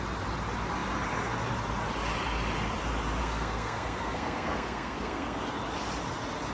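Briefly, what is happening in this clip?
City road traffic: a steady hum of cars driving past on a multi-lane street, with engine rumble and tyre noise.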